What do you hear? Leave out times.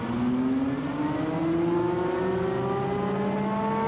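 Heavy diesel machinery engine running steadily.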